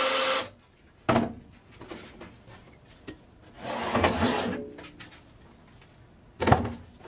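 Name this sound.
bandsaw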